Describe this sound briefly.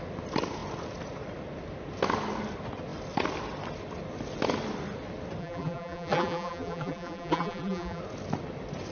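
Tennis rally on a grass court.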